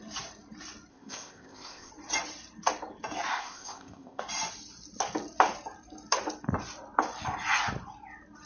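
A utensil scraping and knocking against a cooking pan in irregular strokes as moong dal halwa is stirred after sugar has been added.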